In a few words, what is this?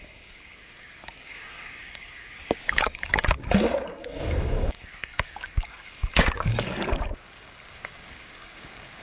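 surf splashing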